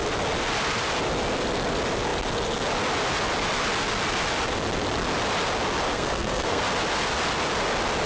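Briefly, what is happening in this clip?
FPV racing quadcopter's brushless motors and propellers buzzing loudly in flight, picked up by the quad's onboard camera.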